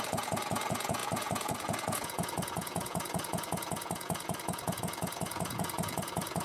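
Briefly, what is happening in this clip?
Vintage Isami 2 HP single-cylinder stationary engine running steadily, its open flywheels spinning.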